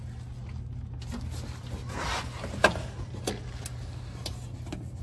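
Handling of a loosened starter motor and its wiring under a truck: a brief scraping rustle, then a handful of light clicks and knocks, over a steady low hum.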